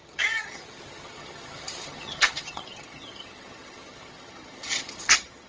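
Domestic cat giving one short meow about half a second in, rising and falling in pitch. A few sharp clicks follow, the loudest about halfway through and another near the end.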